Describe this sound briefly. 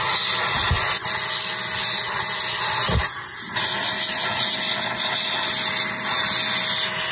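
Handheld air vacuum running steadily, sucking dried tire-foam residue and dust out of crevices in the engine bay.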